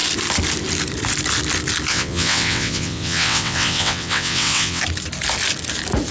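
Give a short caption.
Rust-rotted body metal and old rubber trim on a 1976 Porsche 914 crunching and crackling as they are pulled and pried away by hand. Rapid, irregular snaps and crackles come from brittle, rust-eaten steel that is flaking apart, "crispy".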